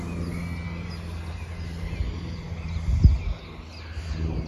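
Electric RC model plane's motor and propeller droning steadily in the distance, fading out a little past halfway and coming back near the end. Faint bird chirps sound over it, and there is a brief low bump about three seconds in.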